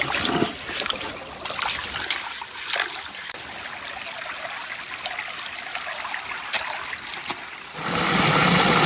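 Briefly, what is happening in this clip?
Shallow stream water splashing, with a few sharp knocks early on as a slate slab is handled.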